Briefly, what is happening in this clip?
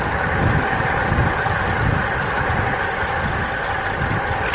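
Steady wind rush and tyre hum from a road bike rolling at speed, heard on the bike's action-camera microphone, with a handful of sharp clicks scattered through.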